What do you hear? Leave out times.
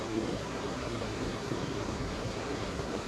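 Steady, even rushing of water from the waterfall, with no breaks.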